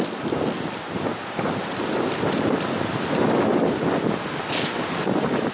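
Wind buffeting the microphone, coming in irregular gusts.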